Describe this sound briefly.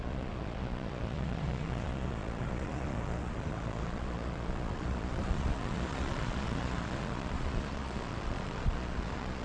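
Ocean surf washing in over rocks, a steady rush of breaking water, with wind buffeting the microphone.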